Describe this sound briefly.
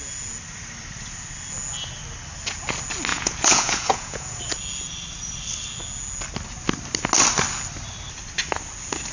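Cricket bat striking the ball in net practice.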